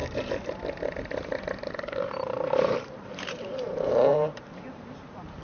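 Southern elephant seals calling: a long, rapidly pulsing call lasting about three seconds, then a shorter, louder call about four seconds in.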